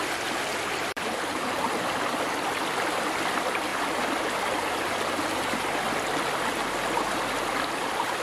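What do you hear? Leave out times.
Shallow stream running over pebbles and rocks: a steady rush and trickle of flowing water.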